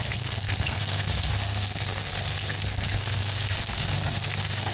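Hot oil in a cast-iron skillet sizzling and bubbling steadily around breaded fish as they deep-fry, with constant small crackles and pops. A steady low hum runs underneath.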